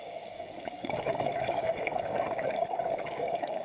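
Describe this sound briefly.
Scuba diver breathing through a regulator underwater.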